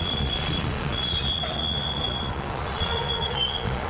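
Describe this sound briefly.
A rail train's flatcars, loaded with welded rail, rolling past with their wheels squealing in high, wavering tones over a steady low rumble of wheels on track.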